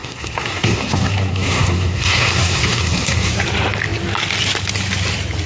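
Scattered soft crackles and rustles of dry leaf litter and mulch being disturbed by hand, over a steady low hum.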